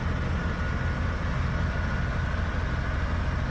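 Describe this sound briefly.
XCMG XS203J single-drum road roller's diesel engine running steadily, with a steady high whine over the low engine note.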